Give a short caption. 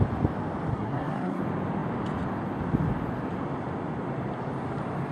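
Steady outdoor background rumble with no clear single source.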